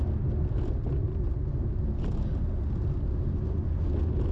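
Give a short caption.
Wind rumbling on the microphone of a bicycle ridden at race speed, with scattered clicks and rattles from the bike over rough ground.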